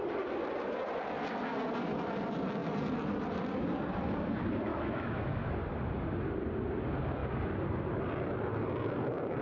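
Loud jet noise from a Mitsubishi F-2B fighter's single F110 turbofan engine as the jet pulls a hard, high-G turn. It comes in with a sudden rise in loudness, then holds steady.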